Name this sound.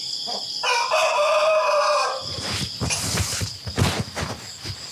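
rooster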